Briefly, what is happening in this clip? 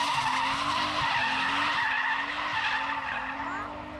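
Drift car sliding sideways through a corner, its engine revving hard with the pitch rising and falling as the throttle is worked, and its rear tyres screeching.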